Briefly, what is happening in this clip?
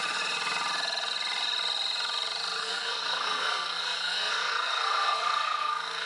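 Corded electric drill running steadily as its bit grinds a hole through the glass of an aquarium, with water poured on the cut for cooling.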